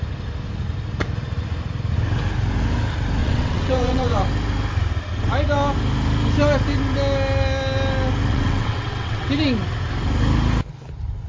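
Honda Lead scooter's engine idling with a low steady hum under a few short spoken words; the sound cuts off suddenly about a second before the end.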